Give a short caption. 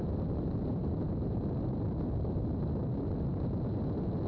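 Steady, loud rush of wind and engine-and-propeller noise from a light fixed-gear airplane in low cruising flight, heard through a camera mounted outside the aircraft. A faint steady high tone runs through it.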